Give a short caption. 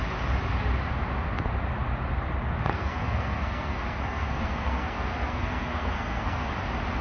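Steady road-traffic noise, a continuous low rumble with no distinct events.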